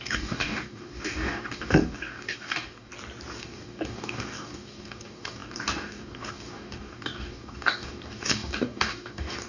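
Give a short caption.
Metal fork clinking and scraping against a plate as beans and steak are scooped up, in scattered sharp clicks, with close-up chewing between them. A faint steady low hum sits underneath.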